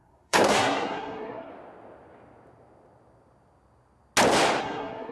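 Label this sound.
rifle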